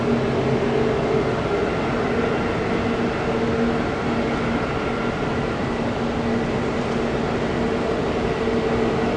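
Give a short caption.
Steady drone of airliner jet engines running at taxi idle, a constant rumbling hiss with a low hum held throughout.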